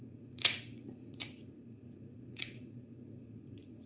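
Plier-style dog nail clippers snipping through a dog's nails: three sharp clicks within about two seconds, the first the loudest, then a faint tick near the end.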